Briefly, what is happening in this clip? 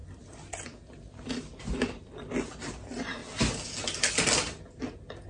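Close-up chewing of a dry cracker: irregular, soft crunches as it is bitten and chewed.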